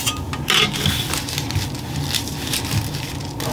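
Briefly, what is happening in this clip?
A metal Fairgate curve ruler being set down and positioned on tissue pattern paper.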